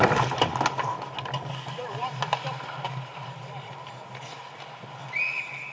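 Ice hockey play heard close up from a goalie's mask: a loud rushing scrape or impact at the start, then scattered sharp clicks of sticks and skates on the ice over a steady arena hum. A referee's whistle is blown once about five seconds in, held about a second.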